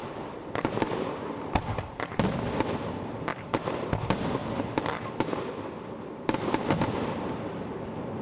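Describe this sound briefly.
Fireworks display.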